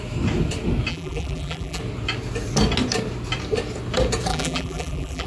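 1930s F.M.S. Mauthe wall clock's pendulum movement ticking, its movement freshly cleaned and oiled. Two louder knocks come about two and a half and three and a half seconds in.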